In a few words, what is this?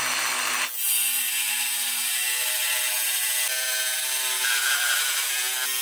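table saw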